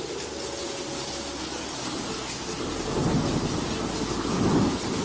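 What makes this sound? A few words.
thunderstorm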